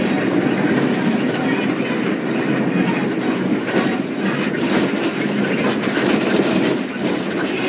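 Steady rumble of a moving road vehicle heard from inside its cabin: engine and tyre noise, heaviest in the low-mid range, with faint rattles.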